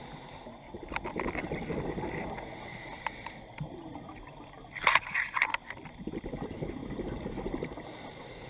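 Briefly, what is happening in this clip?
Scuba diver breathing through a regulator underwater: a short hiss on each inhalation and a longer burst of bubbling, crackling exhaled bubbles, repeating several times.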